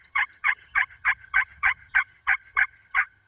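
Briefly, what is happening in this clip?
Wild turkey yelping.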